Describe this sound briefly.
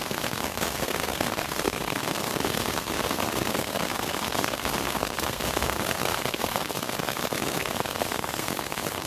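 Heavy downpour mixed with hail: a dense, steady hiss of countless small impacts on the roof, boards and scaffolding.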